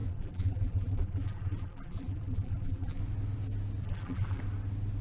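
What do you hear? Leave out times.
Fine 0.2 mm mechanical pencil scratching lightly on a sketch card in short, intermittent strokes, over a steady low hum.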